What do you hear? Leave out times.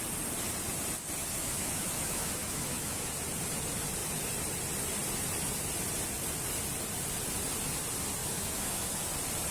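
Steady rush of a waterfall, an even hiss of falling water with no pauses.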